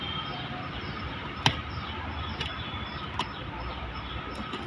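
Four sharp clicks spread over a few seconds as a thin pointed tool picks and slits the packing tape on a cardboard box, over a faint steady background.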